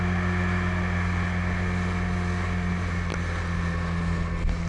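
Small speedboat's engine running steadily at speed, with water rushing and spraying along the hull. A sharp tick about three seconds in, and a couple of heavy thumps near the end.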